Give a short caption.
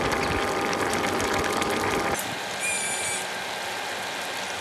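Sugar syrup with sugar palm seeds and pineapple bubbling at a steady boil in a frying pan.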